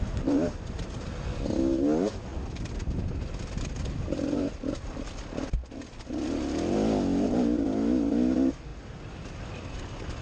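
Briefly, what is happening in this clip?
Enduro dirt bike engine heard from on board, revving up and dropping off over and over as the rider works the throttle along a rough trail.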